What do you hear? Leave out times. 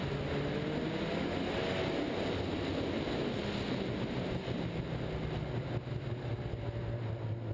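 Ski-Doo snowmobile engine running under throttle, its pitch rising and falling as the rider speeds up and eases off.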